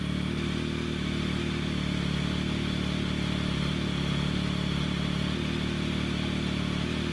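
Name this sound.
motorcycle engine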